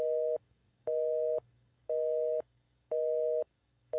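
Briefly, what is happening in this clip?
Telephone busy signal.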